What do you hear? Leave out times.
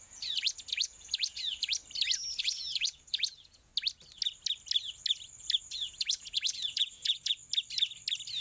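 Bar-winged prinia (ciblek) singing: long runs of rapid, sharp, high chirps and trills with only brief breaks.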